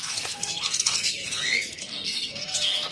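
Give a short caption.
Many caged pet birds chirping and twittering at once in a dense, continuous high-pitched chatter.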